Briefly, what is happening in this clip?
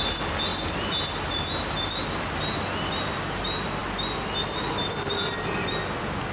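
A bird sings a quick, repeated high phrase over steady outdoor noise.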